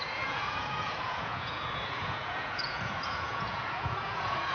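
Volleyballs being struck and bouncing on several courts in a large hall, mixed with players' calls and spectators' voices. Brief shoe squeaks are scattered through it.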